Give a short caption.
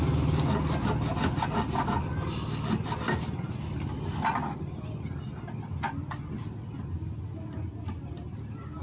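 A knife scraping and cutting at a plastic ballpen barrel being shaped into a whistle, in rapid repeated strokes with a few sharper clicks.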